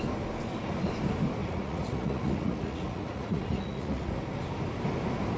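Tram running along its track, heard from inside the car: a steady rolling rumble with a few light knocks from the wheels.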